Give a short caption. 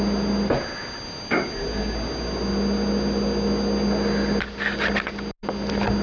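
Steady electrical hum and hiss.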